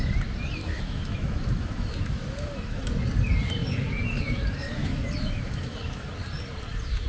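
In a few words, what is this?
thunder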